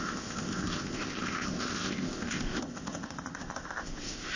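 Hot water poured in a thin stream from a camp cooking pot into a pour-over coffee dripper, a faint pattering trickle, with a quick run of small ticks about three seconds in.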